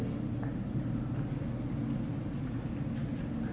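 Steady low rumble of room tone in the hall, picked up by the speaker's open microphone during a pause in the talk.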